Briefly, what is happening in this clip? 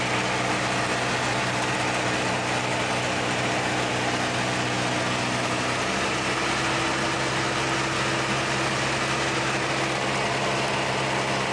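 Piper Archer's four-cylinder Lycoming engine and propeller droning steadily, heard inside the cockpit.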